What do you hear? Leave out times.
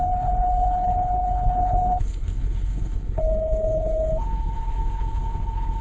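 Radio paging tones.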